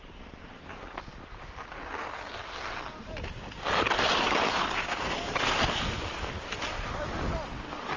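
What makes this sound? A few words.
skis on snow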